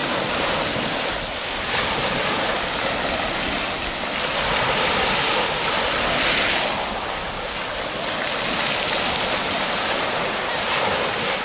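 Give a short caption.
Black Sea surf on a pebble beach.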